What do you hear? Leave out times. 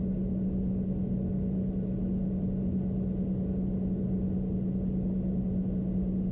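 Boeing 737-700's CFM56-7B jet engines running at taxi power, heard inside the cabin over the wing: a steady low drone with rumble.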